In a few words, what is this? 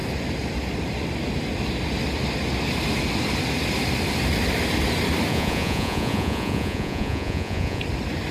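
ocean surf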